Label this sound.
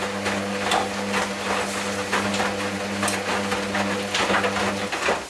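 washing machine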